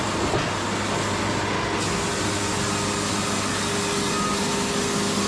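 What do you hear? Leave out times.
Wood-Mizer LT70 band sawmill running steadily on its diesel engine as the band blade saws a poplar cant.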